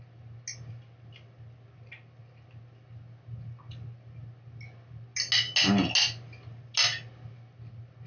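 Eating from a plate with a fork: a few faint clicks, then a cluster of louder clicks and smacks about five and a half to six seconds in, with a brief hum of the voice, and one more sharp click about seven seconds in.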